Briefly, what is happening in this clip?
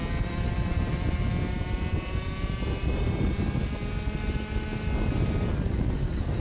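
Two-stroke racing kart engine at high revs. Its pitch climbs as the kart accelerates out of each corner and drops off as the driver lifts and brakes, several times over.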